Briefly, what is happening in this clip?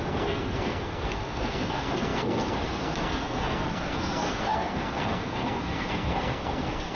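Train passing: a steady dense rumble with many light knocks from the wheels on the rails.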